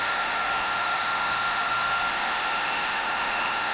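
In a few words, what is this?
puppies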